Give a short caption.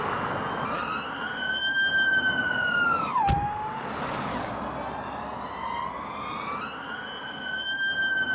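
Emergency-vehicle siren in a slow wail: a tone that climbs, holds.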